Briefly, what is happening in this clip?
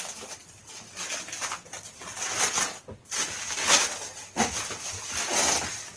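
Clear plastic wrapping crinkling and rustling in irregular bursts as it is pulled off a replica title belt.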